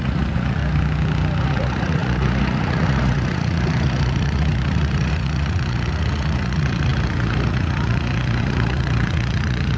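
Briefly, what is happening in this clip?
Farm tractor engine running steadily, a low even drone that holds the same pitch throughout.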